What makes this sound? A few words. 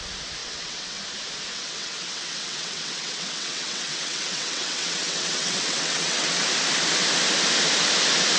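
rushing noise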